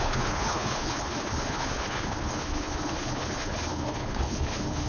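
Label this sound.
sponge scrubbing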